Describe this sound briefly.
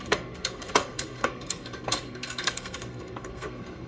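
Hand ratchet clicking in short strokes as a bolt is turned out, with a combination wrench holding the nut.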